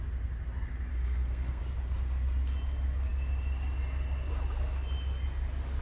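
A steady low rumble with no clear rhythm. A thin, high whistling tone sounds faintly for a couple of seconds in the middle.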